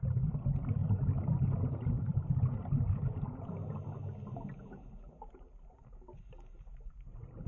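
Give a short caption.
Scuba diver breathing through a regulator underwater: a hiss on each inhale.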